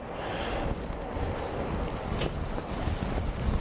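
Steady rushing wind noise from an electric fan's airflow on the microphone, building over the first second and then holding.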